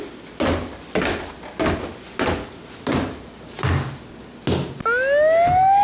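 Footsteps coming down wooden stairs: about eight heavy steps, a little over half a second apart, each a sharp knock. About five seconds in, a smooth rising whistle-like tone begins and keeps climbing.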